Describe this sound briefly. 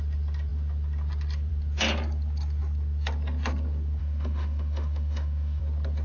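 Metal hand tools and parts of a rust-seized water pump clinking and knocking now and then, a dozen or so scattered sharp clinks as the pump is taken apart, over a steady low hum.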